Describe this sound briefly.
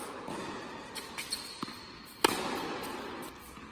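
A tennis ball being struck with a racquet and bouncing on an indoor hard court during a groundstroke drill.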